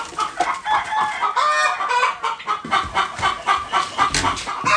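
Chickens clucking, a steady run of short calls one after another.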